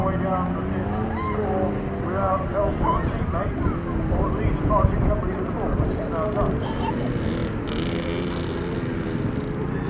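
Young children's voices calling and chattering, high-pitched and on and off, over a steady low rumble. A short hiss comes about eight seconds in.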